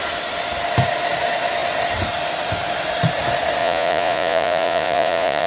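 Ontel Handy Heater Turbo 800 plug-in ceramic space heater running, its fan giving a steady whir with a humming tone, a noise the owner calls far from quiet. A few soft low bumps in the first half come from the heater being handled.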